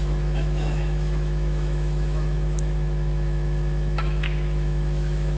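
Steady electrical mains hum on the broadcast sound, with two faint clicks close together about four seconds in.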